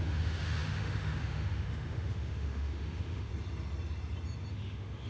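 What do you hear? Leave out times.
Passenger coaches of an express train rolling past at speed, a steady rumble of steel wheels on rail.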